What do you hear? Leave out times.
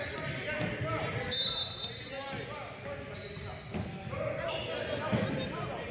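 Basketball game in a large gym: a basketball bouncing on the hardwood court with repeated sharp strikes, players' footsteps and indistinct voices, all echoing in the hall.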